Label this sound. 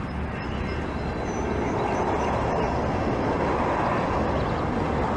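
train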